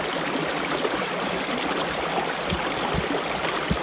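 Water rushing and churning down a narrow concrete irrigation channel, a steady rushing sound, with a few soft low thumps in the second half.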